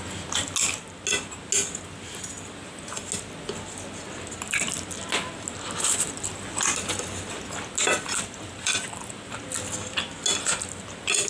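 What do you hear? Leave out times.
A metal spoon and fork clink and scrape irregularly against an amber glass plate as the last noodles are scooped up, with wet chewing sounds between mouthfuls.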